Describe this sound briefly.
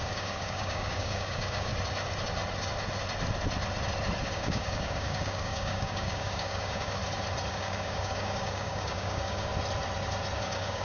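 CLAAS Mercator 75 combine harvester running while harvesting.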